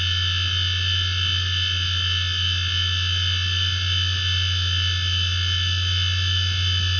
Sound effects > Objects / House appliances
hd-spining
A broken hard disk spinning.
noise, machine, electric-motor